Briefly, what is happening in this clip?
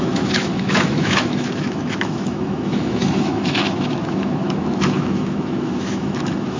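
A steady, loud low rumble of room noise runs throughout, with papers rustling and small clicks and knocks scattered over it.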